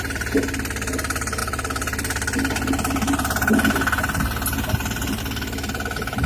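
Small engine of a walk-behind power tiller running steadily with a fast, even beat. A couple of low thumps come near the end.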